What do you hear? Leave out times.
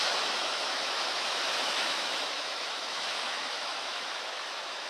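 Sea surf breaking and washing over a shore of dark boulders, rising and falling in swells.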